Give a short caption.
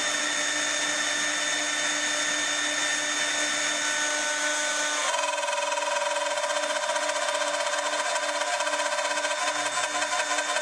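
CNC router spindle cutting 40 mm MDF: a steady high whine over the noise of the bit chewing through the board.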